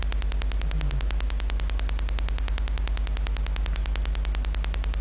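Faulty microphone noise: a steady low hum overlaid with a rapid, evenly spaced clicking buzz.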